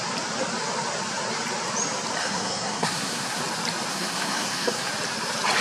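Steady outdoor background hiss, with a single sharp click about three seconds in and a run of light taps and clicks near the end.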